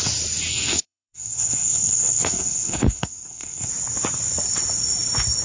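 Footsteps crunching on a dirt forest trail under a steady, high-pitched chorus of insects. The sound drops out completely for a moment about half a second in, and a single sharp thump stands out about two and a half seconds in.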